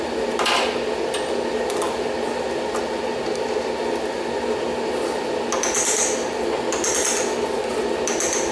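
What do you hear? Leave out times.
A metal lathe runs steadily with a titanium tube spinning in its chuck.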